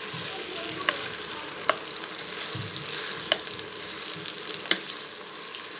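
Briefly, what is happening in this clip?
Raw chicken slices sizzling in hot oil in a wok, stirred with a wooden spatula. A few sharp clicks come through the steady sizzle where the spatula knocks against the pan.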